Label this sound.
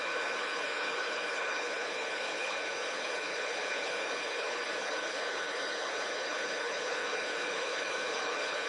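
heat gun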